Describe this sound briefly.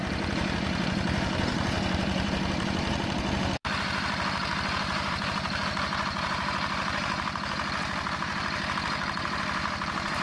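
The single-cylinder Yanmar diesel of a Quick G1000 two-wheel hand tractor running steadily under load while it ploughs wet paddy mud.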